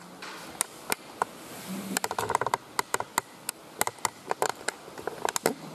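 Scattered sharp clicks and taps of computer mice and keyboards, several a second and irregular, with a brief low murmur of voices about two and a half seconds in.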